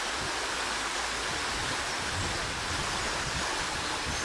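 Steady rushing outdoor ambience in woodland, with low bumps of wind on the microphone from about two seconds in.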